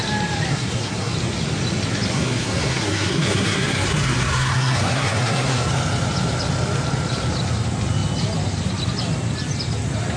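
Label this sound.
engine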